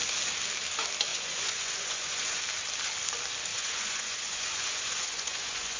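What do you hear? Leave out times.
Shallots and ginger-garlic paste sizzling steadily in hot oil in an iron pan, stirred now and then with a metal spatula.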